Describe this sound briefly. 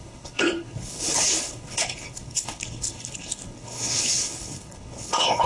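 Aluminium camping pot of pasta and onions shaken on a small stove with a pot gripper.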